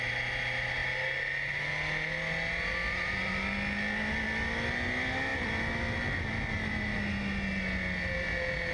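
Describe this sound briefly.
BMW S1000XR's inline-four engine under way, heard from close by: revs climb and fall repeatedly as the rider accelerates and rolls off through the bends.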